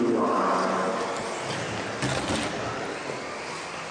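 A person's voice speaking in the first second and a half, then a brief clatter a little over two seconds in.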